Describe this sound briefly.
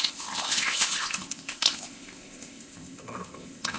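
A liquid beef-and-mushroom marinade of Guinness and stock pouring from a plastic bowl into a stainless steel wok.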